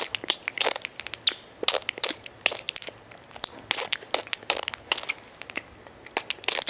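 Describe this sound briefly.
Baby capuchin monkey making rapid, irregular clicking and smacking mouth sounds as it mouths and nibbles at denim, with a few brief high squeaks scattered among the clicks.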